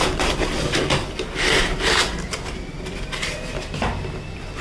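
Cardboard laptop box being opened by hand: flaps and panels rustling and scraping against each other, with several louder scrapes in the first two seconds and quieter handling after.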